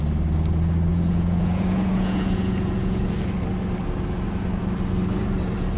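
Twin-turbocharged C8 Corvette's LT2 V8 running at low speed, heard from inside the cabin as a steady low drone.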